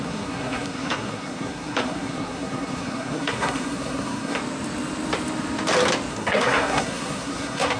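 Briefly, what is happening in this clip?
JCB 3DX backhoe loader's diesel engine running steadily under load as the backhoe arm digs, with a held whine over the engine note.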